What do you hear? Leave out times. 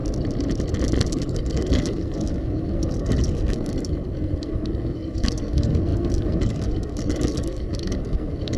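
Riding noise from a bicycle on a city street heard through a bike-mounted action camera: a steady rumble of wind on the microphone and tyres on the road, with frequent small rattles and clicks throughout.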